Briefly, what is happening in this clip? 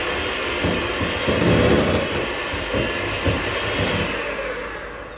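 Electric hand mixer running steadily, its beaters whipping butter in a glass bowl.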